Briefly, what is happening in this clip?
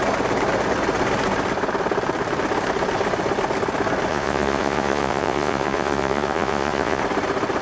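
Cessna 172 Skyhawk's engine and propeller turning at low power during the landing rollout, with the nose wheel shimmying: a loud shaking vibration through the airframe.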